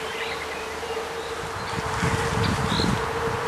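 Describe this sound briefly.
Evening meadow ambience: a steady, high insect hum.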